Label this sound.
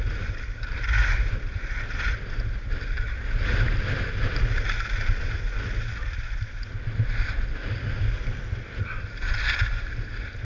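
wind and snow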